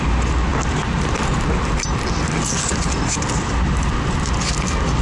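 Hands fastening a frame bag's velcro strap around a bike frame: scattered short scratching and crackling sounds over a steady low rumble.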